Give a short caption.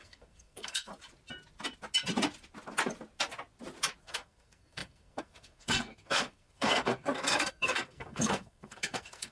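Irregular knocks, clanks and scrapes of metal tools and objects being picked up, set down and moved, with a few longer stretches of rattling and scraping.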